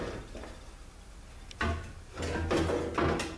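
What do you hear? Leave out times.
Metal hand tools and transmission parts clanking and scraping in irregular bursts, some strikes ringing briefly.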